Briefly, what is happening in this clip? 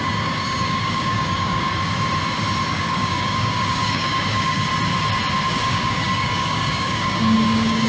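Boeing B-52 Stratofortress's eight jet engines running, a steady whine with a strong high tone.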